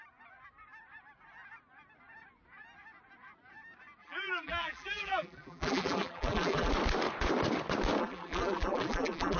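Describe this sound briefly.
A flock of Canada geese honking in a steady chorus.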